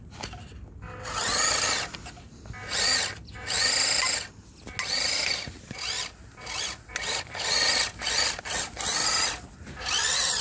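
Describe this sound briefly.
Electric motor and gearbox of a WPL 1/10 Suzuki Carry RC truck whining under throttle as its rear-drive wheels spin for grip in snow.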